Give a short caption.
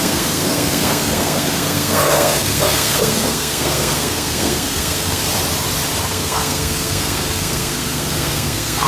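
High-pressure car-wash wand spraying water onto a van's side panels: a loud, steady hiss with a low hum underneath.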